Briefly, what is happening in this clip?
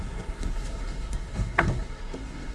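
Bristle brush dabbing oil into the cups of a cast-iron walnut-cake mold, with scattered light clicks and knocks against the metal plate.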